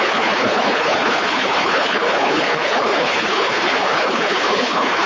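Steady rush of flowing river water, an even hiss with no separate splashes or calls.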